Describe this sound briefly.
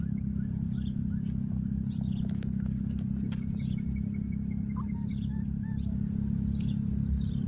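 Small birds chirping.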